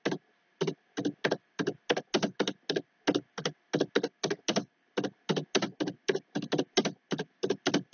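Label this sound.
keyboard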